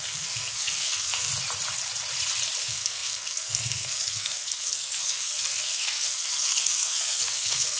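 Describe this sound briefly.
Flour-and-egg-coated chicken pieces frying in hot cooking oil in a pan, a steady sizzle, as more pieces are laid into the oil.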